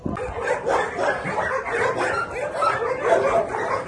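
Many dogs in shelter kennels barking at once, their calls overlapping without a break.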